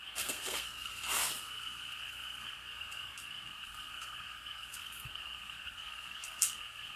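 A steady nighttime chorus of frogs calling without a break, with two brief rustles about a second and one and a half seconds in and a short click near the end.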